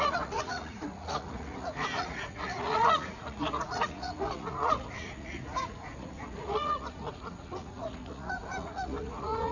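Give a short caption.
A flock of Canada geese honking, many short calls overlapping one another throughout.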